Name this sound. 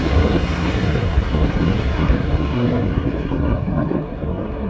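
jet airliner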